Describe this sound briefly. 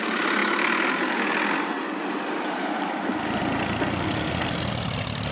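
Tractor engine idling with a steady low chugging.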